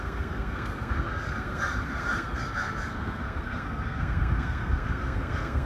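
Crows cawing, with a run of calls about one to three seconds in, over a steady low rumble.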